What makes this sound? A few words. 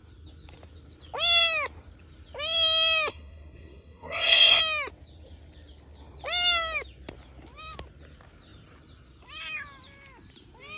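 kitten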